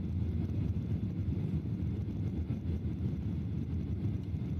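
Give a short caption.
Cabin noise inside a Boeing 737-800 on final approach to landing: a steady, loud low rumble from the jet engines and from air rushing over the wing and extended flaps.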